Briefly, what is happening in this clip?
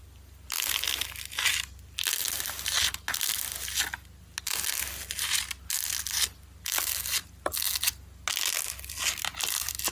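Metal spoon stirring a foamy, bubbly slime mixture in a plastic tub.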